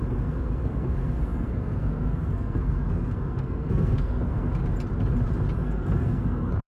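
Steady low road and engine rumble inside a Nissan NV200 van's cabin at highway speed. It cuts off abruptly near the end.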